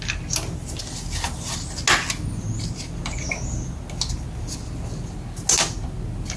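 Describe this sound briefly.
Sparse light clicks and clinks of tools and timing-chain parts being handled on a VW VR6 engine.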